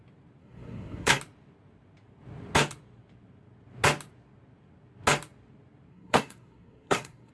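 Gas blowback airsoft pistol running on MAPP gas, fired in seven single sharp shots about a second or more apart, the shots coming a little faster toward the end.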